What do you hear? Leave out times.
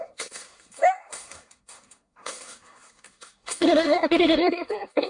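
A dog whining and howling.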